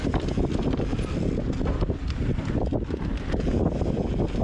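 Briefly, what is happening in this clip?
Wind rushing over the microphone of a riding mountain bike, with the knocks and rattles of the bike on a rough dirt trail.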